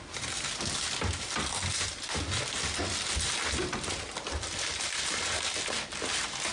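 Clear plastic wrapping crinkling and crackling as hands pull at it on a taped parcel, in irregular rustles.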